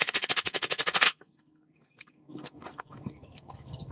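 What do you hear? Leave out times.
Hammer striking nails into a wooden batten frame: a few separate knocks.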